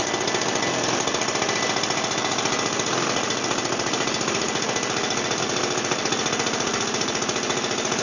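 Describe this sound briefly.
Engine of a large-scale radio-controlled model aircraft running steadily with its propeller turning, a rapid even pulsing.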